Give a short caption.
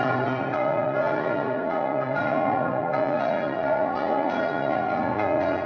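Full peal of swinging church bells, all ringing together: a ring of bronze bells cast mainly by Johann Hahn of Landshut, the largest on A-flat. The strikes overlap steadily and irregularly, with no pause.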